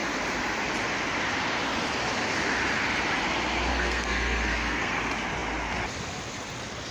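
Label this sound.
road traffic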